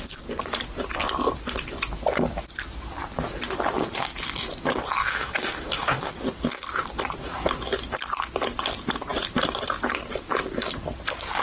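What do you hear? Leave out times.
Biting and chewing a chocolate cream-filled choux puff: soft crunches from the pastry shell and a dense run of quick mouth clicks.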